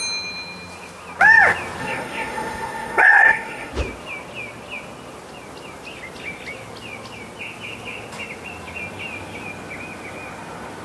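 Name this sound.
quail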